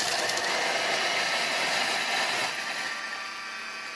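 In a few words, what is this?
food processor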